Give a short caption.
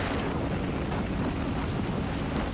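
Heavy wind buffeting on a helmet-mounted action camera over the steady drone of a 150 cc Yamaha FZ-S motorcycle engine at cruising speed, its pitch rising and falling a little.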